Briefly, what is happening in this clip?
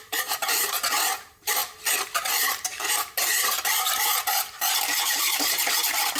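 Wire whisk beating corn starch into orange juice in a nonstick saucepan: quick, rhythmic strokes of the metal tines scraping the pan and churning the liquid.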